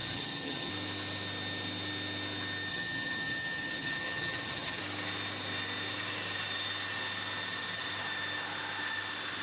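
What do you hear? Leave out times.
Table saw running with a steady high whine while square wooden stock, spun by a cordless drill, is fed through a hole in a clamped block against the blade to turn a round dowel.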